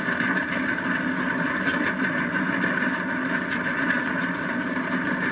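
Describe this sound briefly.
Steady rushing noise of a downhill go kart at speed, wheels rolling on asphalt with wind, heard from on board.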